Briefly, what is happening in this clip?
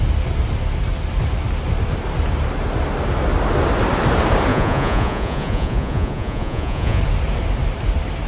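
Surf breaking and washing up a pebble beach in several swelling surges, under a constant low rumble of strong wind buffeting the microphone.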